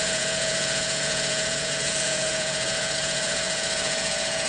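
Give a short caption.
Small lathe running with a steady whine and hum, its tool bit turning down the tenon on a pool cue shaft.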